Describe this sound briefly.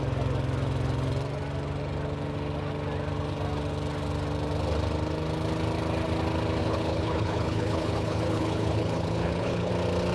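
Dodge Ram pickup's Cummins diesel engine pulling under full load against a weight sled.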